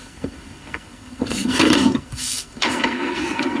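Epson XP-442 inkjet printer starting its print-head cleaning cycle: after a short quiet, its mechanism starts up about one and a half seconds in, then runs steadily. The cleaning is run to clear partly blocked nozzles that left missing dots in the magenta and yellow on the nozzle check.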